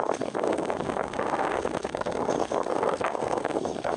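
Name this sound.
wind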